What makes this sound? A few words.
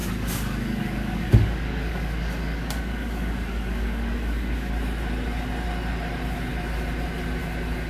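spray bottle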